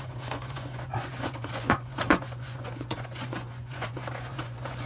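Cardboard box and packing being handled and tugged as a humidor wedged tightly inside is worked at: soft rustling with two sharp knocks about one and a half seconds in, over a steady low hum.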